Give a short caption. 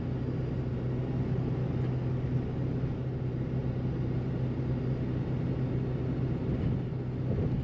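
Steady engine and road noise inside a moving truck's cabin at cruising speed, with a constant low hum and no change in pitch.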